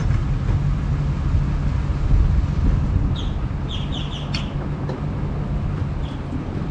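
Steady low mechanical rumble, like a motor running, with a short run of high chirps about three to four seconds in.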